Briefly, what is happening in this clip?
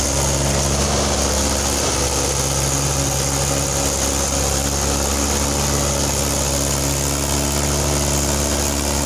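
Mahindra 575 DI XP Plus tractor's four-cylinder diesel engine running steadily while pulling a trolley fully loaded with soil.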